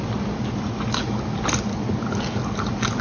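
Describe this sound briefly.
Close-miked chewing of a mouthful of Chapagetti black-bean-sauce noodles, with wet mouth clicks and smacks scattered throughout. A low, steady hum runs underneath.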